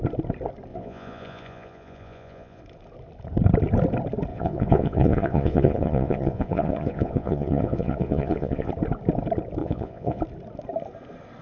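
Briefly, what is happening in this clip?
Scuba diver breathing through a regulator underwater: a short hiss of inhalation.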